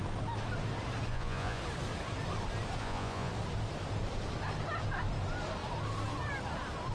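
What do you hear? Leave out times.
A steady low rumble of sea and wind.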